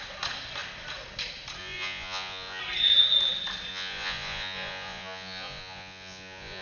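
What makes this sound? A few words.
whistle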